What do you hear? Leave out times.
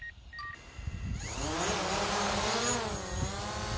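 DJI Mavic Pro quadcopter's motors whine steadily at idle on the ground.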